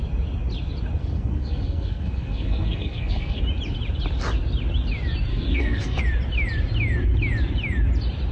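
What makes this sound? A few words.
bird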